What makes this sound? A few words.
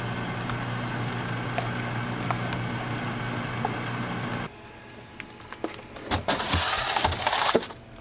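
gelato machine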